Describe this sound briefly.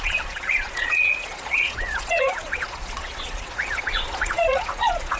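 A flock of domestic geese honking and cackling on water, many short calls overlapping.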